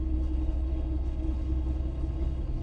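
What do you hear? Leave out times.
SANY dump truck's diesel engine droning steadily inside the cab while driving.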